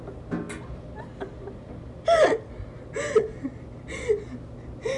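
A girl's short, sharp vocal outbursts, four of them about a second apart, in laughter.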